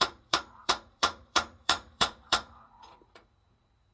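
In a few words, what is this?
metal tapping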